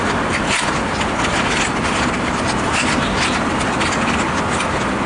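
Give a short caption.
A 3x3 puzzle cube being twisted by hand: scattered sharp plastic clicks and scraping as its layers turn.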